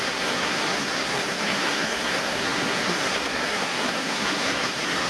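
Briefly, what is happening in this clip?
Waterfall pouring into a rocky plunge pool, a steady loud rush of falling water.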